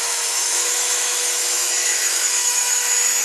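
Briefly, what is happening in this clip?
KDS 450 SV electric RC helicopter spooling up.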